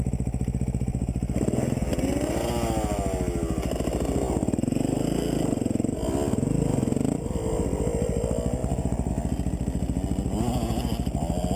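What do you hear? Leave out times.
KTM 450 EXC's four-stroke single-cylinder engine under load on a climb, its pitch rising and falling again and again with throttle and gear changes.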